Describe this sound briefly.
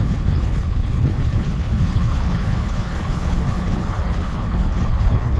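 Wind buffeting the microphone of a GoPro on a bicycle riding at about 20 km/h, a steady low rumble throughout. A car that has just overtaken pulls away.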